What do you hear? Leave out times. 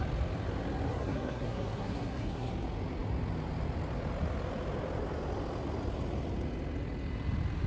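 Tractor engines running steadily as tractors drive along the road, a continuous low engine rumble.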